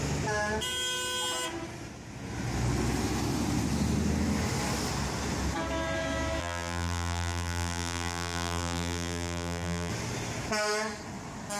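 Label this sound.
truck horn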